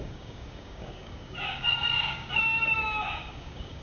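A rooster crowing once, a call of nearly two seconds in two parts that dips slightly in pitch at the end.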